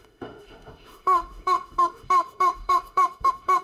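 Yellow rubber chicken toy squeezed over and over, squawking about three times a second, starting a little over a second in.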